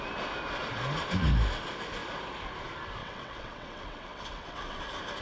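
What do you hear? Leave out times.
Steady mechanical rumble of the Falcon's Fury drop tower's gondola being hoisted up the tower, heard from the seat.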